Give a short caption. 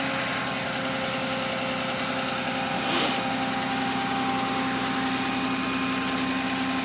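Flatbed tow truck's engine idling steadily.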